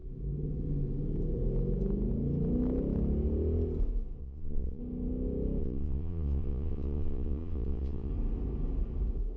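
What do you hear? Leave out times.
2016 Ford Mustang GT's 5.0-litre V8 at full throttle, heard from inside the cabin. The revs climb through several gears, with a short dip at each upshift as the car accelerates past 180 km/h.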